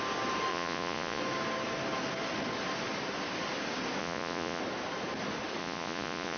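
Waves breaking and washing over the shore in a strong wind: a loud, steady rush of surf and wind noise.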